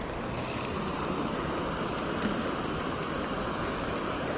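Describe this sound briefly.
Steady rushing outdoor noise of wind across the microphone, with a few faint ticks.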